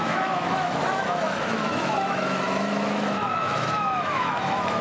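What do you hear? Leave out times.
Dirt-track race car engines running at speed, their pitch rising and falling as they rev through the turns, with voices mixed in.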